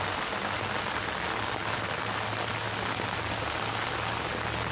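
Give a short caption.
Steady rain falling on the leaves of an apple tree, a dense hiss of many small drop ticks at an even level.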